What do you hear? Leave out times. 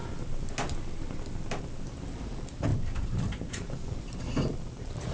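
Pan of boiled potatoes and sausages in butter and onion frying over an open wood fire: sizzling with dense, irregular crackles and pops, a few louder pops standing out.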